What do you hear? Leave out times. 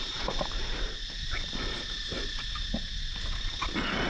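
Hands and shoes scuffing and knocking against sandstone while clambering up a rock, with a few sharp knocks, over a steady high-pitched insect drone.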